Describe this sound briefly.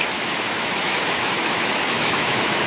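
Heavy rain pouring steadily, with water streaming off the edge of a corrugated metal roof.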